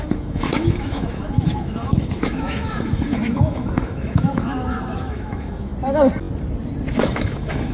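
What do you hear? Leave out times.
Tennis balls struck with rackets and bouncing on the court during a rally: a string of sharp, short pops.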